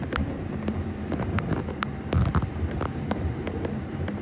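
Bombardier R142 subway car running along elevated track: a steady low rumble from the wheels and running gear, with sharp clicks from the wheels on the track about two times a second.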